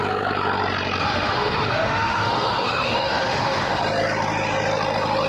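Mahindra Arjun Novo 605 DI-MS 4x4 tractor's diesel engine running steadily while driving an 8-foot Shaktiman rotavator through the soil. The engine holds an even note under the load without labouring.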